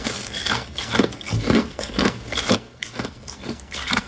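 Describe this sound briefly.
Hard ice being bitten and chewed close to the microphone: dense, irregular crunching and cracking.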